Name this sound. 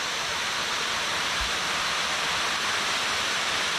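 dam spillway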